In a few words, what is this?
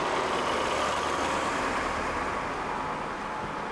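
traffic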